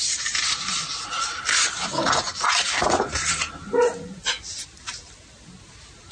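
Loose paper planner pages being slid and shuffled across a wooden desk: a run of faint papery rustles and scrapes, loudest in the middle, with a brief pitched squeak about four seconds in, then quiet handling.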